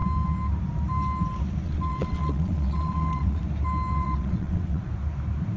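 Heavy-equipment backup alarm beeping five times, about once a second, then stopping, over the steady low diesel rumble of a Cat D6 bulldozer and an articulated dump truck working dirt. Two short knocks sound just after two seconds in.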